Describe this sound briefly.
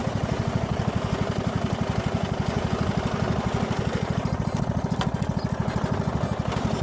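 Briggs & Stratton PowerBuilt engine of a McCulloch M125-97 ride-on mower running steadily with an even, fast beat.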